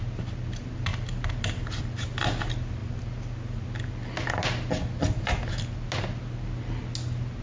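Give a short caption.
Irregular light clicks and taps of a precision screwdriver and tiny screws against an opened iPhone's metal frame and the work mat as screws are taken out and set down, with a few louder clicks among them.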